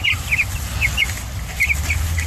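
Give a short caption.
Flock of Cornish Cross meat chicks, about three weeks old, peeping.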